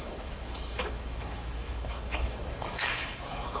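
Snooker balls running on the table after a shot: faint knocks about a second in, then one sharp click about three seconds in as a ball strikes.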